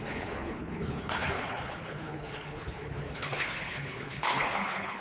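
Roller hockey play: three sharp knocks of stick and puck hits, the loudest near the end, over a steady rink background.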